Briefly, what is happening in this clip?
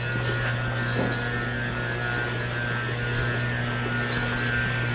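Shinano Railway SR1 series electric train giving a steady low electrical hum from its onboard equipment.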